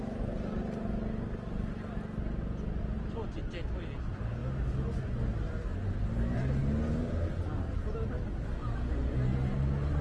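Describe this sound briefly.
Traffic at a busy city crossing.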